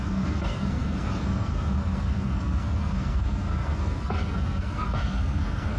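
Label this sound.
steam train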